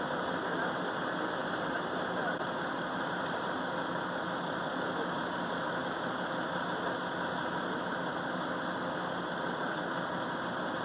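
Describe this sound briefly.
A motor engine idling steadily.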